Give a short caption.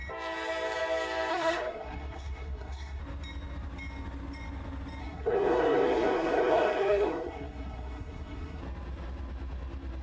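Diesel freight locomotive sounding its air horn in a series of blasts over the steady low rumble of the passing train.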